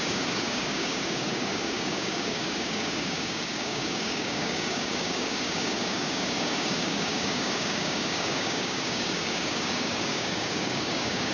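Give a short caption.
Hurricane wind and rain rushing steadily through tall trees, a loud unbroken roar of noise at the height of the storm.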